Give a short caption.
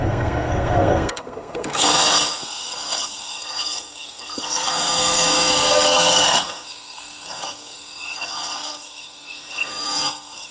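9-inch benchtop band saw cutting a 5 mm carbon fiber plate.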